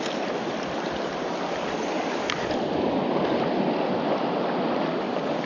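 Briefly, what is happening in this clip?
River water rushing steadily.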